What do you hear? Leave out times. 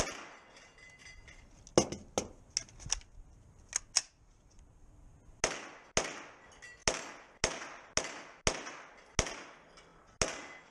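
Pistol-caliber carbine firing.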